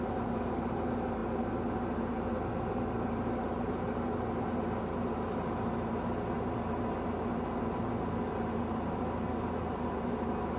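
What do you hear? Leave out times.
Light sport plane's piston engine and propeller running steadily in cruise flight, a constant drone heard from inside the cockpit.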